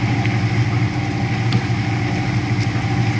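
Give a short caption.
Canal tour boat's engine running steadily under way.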